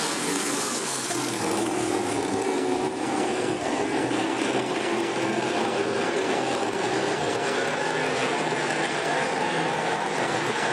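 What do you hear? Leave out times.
Several semi late model dirt-track race cars' V8 engines running hard on the oval, a loud, continuous engine din whose pitch shifts up and down as the cars pass.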